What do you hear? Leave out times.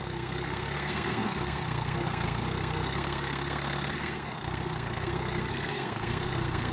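Yanmar FX335 compact tractor's diesel engine running under load as it pushes through a small tree.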